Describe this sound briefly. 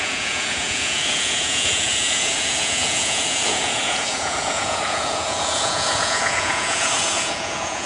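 Goods train of covered wagons running away into the distance behind twin WDM-3D ALCO diesel locomotives: a steady rumble and drone that stays even in loudness.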